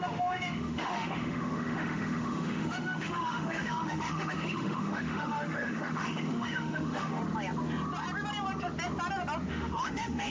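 Tour boat's engine running with a steady low hum while voices talk over it.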